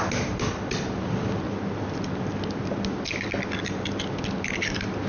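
Egg cracked against the rim of a small glass bowl: one sharp knock and a few lighter taps within the first second. Then two short clusters of small clicks and clinks from the shell and glass, about three and about four and a half seconds in.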